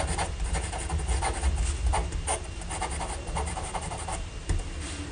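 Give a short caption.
Fountain pen nib scratching across paper in short, irregular strokes as cursive handwriting is written.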